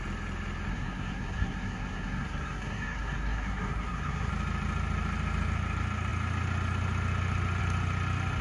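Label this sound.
car engine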